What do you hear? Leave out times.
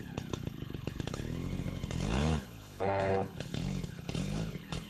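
Trials motorcycle engines revving up and down in sharp blips as the bikes pick their way over roots and climb a wooded bank.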